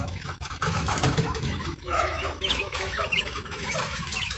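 Caged quail giving a few short, high chirps, with scuffling and rustling noise.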